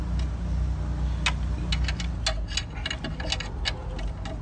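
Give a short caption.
Irregular sharp metallic clicks and taps of a socket wrench and extension bar working on engine parts, over a steady low rumble.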